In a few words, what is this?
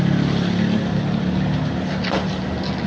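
vehicle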